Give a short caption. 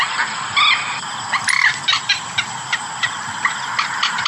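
Common moorhen lure call: quick runs of short, sharp clucking notes.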